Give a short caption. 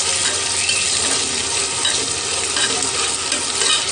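Green peas and browned onions sizzling as they sauté in an aluminium pressure cooker, with a metal spoon scraping and clinking against the pot as they are stirred.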